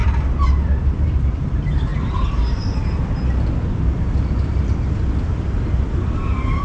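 City street ambience: a steady low rumble of traffic and wind, with a few short, high, rising cries at the start and again near the end.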